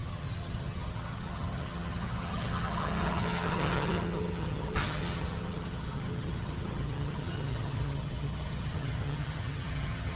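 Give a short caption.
Road traffic: engines running and vehicles passing one after another.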